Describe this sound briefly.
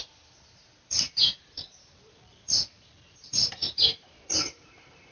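Short scraping and clicking handling noises from work on a small petrol engine, in about a dozen separate bursts with quiet between.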